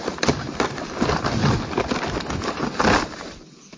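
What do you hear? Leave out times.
Scattered knocks and rustling of handling aboard an aluminium jon boat.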